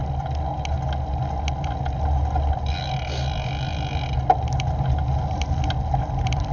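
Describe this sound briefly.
Steady rumble of wind and tyre noise from a bicycle being ridden along a tarmac lane, picked up by a GoPro, with many small clicks and rattles.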